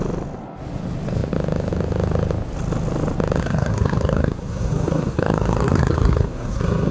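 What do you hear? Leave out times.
Domestic cat purring steadily, the purr swelling and fading in a regular rhythm with its in- and out-breaths.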